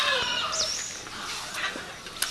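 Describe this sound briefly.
Village chickens clucking and a rooster calling, with small birds chirping.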